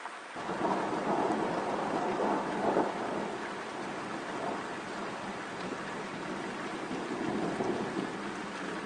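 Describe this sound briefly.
Thunder after a lightning flash.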